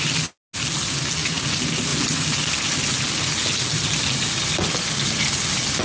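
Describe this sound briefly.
Bacon strips and burger patties sizzling on a Blackstone flat-top griddle, a steady frying hiss.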